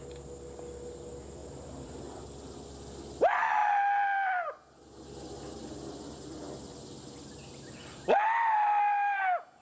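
Two long blasts of a demolition signal horn, each a little over a second, about five seconds apart, holding a steady pitch after a sharp start.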